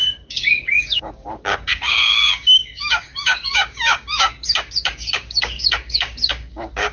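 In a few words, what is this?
myna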